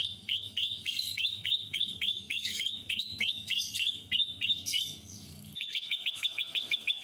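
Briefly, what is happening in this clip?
A caged prinia (prenjak lumut) singing in bursts of fast, chattering trills of sharp high notes.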